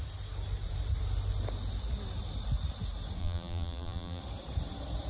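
Crickets trilling steadily, a fast, even, high-pitched pulsing, over a low rumble.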